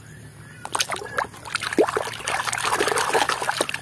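Hand sloshing and scrubbing muddy plastic toys in a basin of foamy water, with irregular splashing and small knocks, starting about half a second in.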